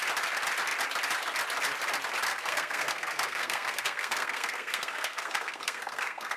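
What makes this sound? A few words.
applause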